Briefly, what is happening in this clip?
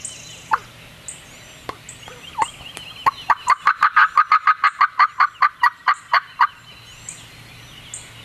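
Turkey calling.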